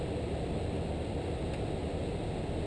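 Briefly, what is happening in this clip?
Steady flight-deck noise of an Airbus A330-300 in flight.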